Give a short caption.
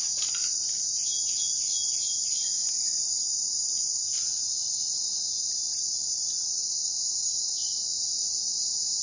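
Steady, high-pitched insect chorus that never lets up.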